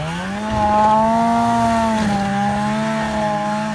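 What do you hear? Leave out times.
Arctic Cat 370 snowmobile's small two-stroke engine revving hard, its pitch holding, dropping and climbing again with the throttle.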